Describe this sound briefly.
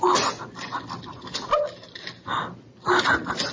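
Irregular scraping and rustling as a calico cat tugs a string toy across a smooth floor, with several bursts of breathy, stifled human laughter and gasps over a faint steady hum.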